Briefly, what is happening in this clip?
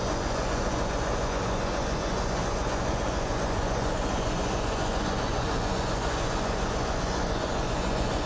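Scania 143M truck's V8 diesel engine running steadily at a constant speed, driving the loader crane's hydraulics while the load is being handled.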